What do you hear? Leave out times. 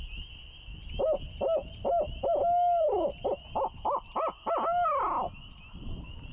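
Barred owl locator call blown on a wooden tube hooter.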